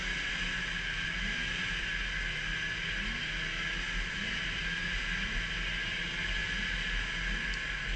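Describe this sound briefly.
440 super stock racing snowmobile's two-stroke engine running hard at high, steady revs, heard from onboard the sled with wind rush over the microphone.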